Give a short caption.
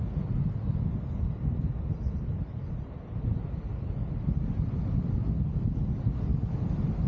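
Wind rushing over a camera microphone during a tandem paraglider flight: a steady low rumble that surges and eases in gusts.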